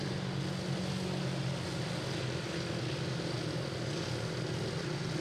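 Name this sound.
motorcycle engine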